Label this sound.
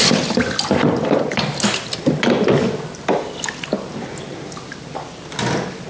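hand shower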